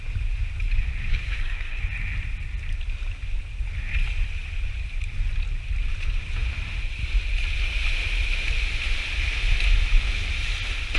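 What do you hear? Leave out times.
Wind rumbling on an action camera's microphone over a steady hiss of water rushing and splashing around a one-person outrigger canoe (V1) being paddled in choppy sea.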